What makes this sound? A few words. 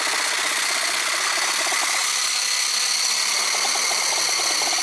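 model steam locomotive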